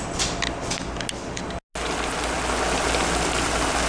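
A few sharp clicks of kitchen clatter over a low hiss, then, after a short break in the sound about two seconds in, the steady sizzle of mushrooms cooking in a steel sauté pan on the stove.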